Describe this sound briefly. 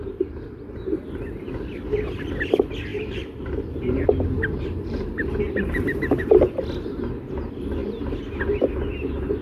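Birds calling.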